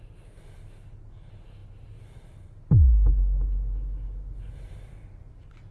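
A deep cinematic boom whose pitch drops quickly, a sub-drop hit in the soundtrack, strikes about two and a half seconds in and dies away slowly over a few seconds; the tail of an earlier one fades at the start. Between the booms, someone breathes heavily about three times.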